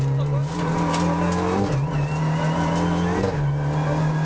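Renault Mégane N4 rally car heard from inside the cabin at speed: the engine running hard under load, its pitch climbing and then dropping sharply twice, about two and three and a half seconds in, as gears are changed.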